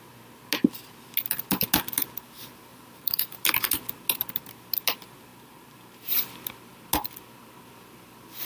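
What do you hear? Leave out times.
Typing on a computer keyboard: quick runs of keystrokes in short bursts with pauses between them.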